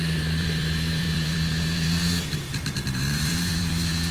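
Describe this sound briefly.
Four-wheeler (ATV) engine running as it is ridden across the yard.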